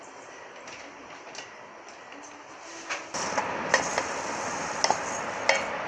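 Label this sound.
mixer grinder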